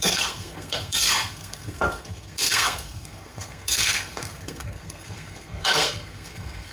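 Spatula stirring chicken pieces in a wok, scraping the pan in separate strokes about once a second.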